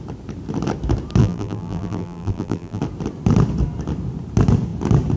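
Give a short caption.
Aerial fireworks display: a dense, continuous run of distant bangs and crackles.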